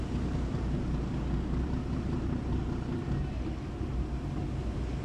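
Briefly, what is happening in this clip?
Engines of an aluminium-hulled passenger boat running as it moves slowly past close by.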